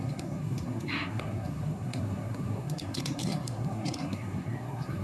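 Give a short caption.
Birds chirping in quick bursts of short high notes.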